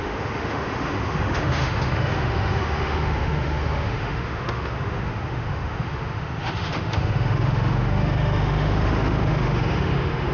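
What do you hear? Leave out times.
Motor scooter riding along a city street in traffic.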